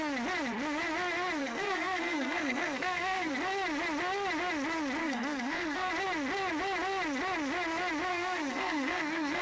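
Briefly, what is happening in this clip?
O.S. 21 RXM .21 nitro glow engine of an RC model power boat running at high revs, heard from on board.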